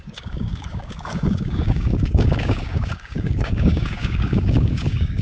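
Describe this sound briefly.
Hands and arms sloshing through shallow muddy water and squelching in thick mud while grappling for a catfish, with a steady rumble of wind on the microphone underneath.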